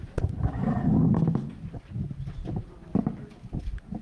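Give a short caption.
A room of people getting to their feet: shuffling, scattered footsteps and irregular knocks and thumps of chairs and hymnals.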